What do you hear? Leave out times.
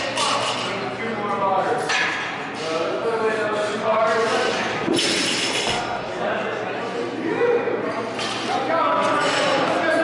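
Several voices talking and calling out in a large, echoing gym, with a few knocks and clinks of gym equipment among them.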